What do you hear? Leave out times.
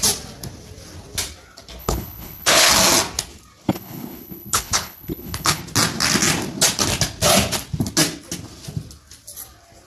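Brown packing tape pulled off its roll in several noisy strips.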